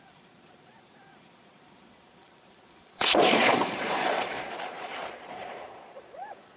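A single AR-15 rifle shot: one sharp, loud crack about three seconds in, followed by a long echo that rolls away and fades over about three seconds.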